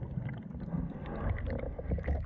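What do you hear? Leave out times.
Sea water churning and bubbling around an action camera held under the surface in the surf, heard muffled through the camera housing as a heavy low rumble with scattered sharp clicks.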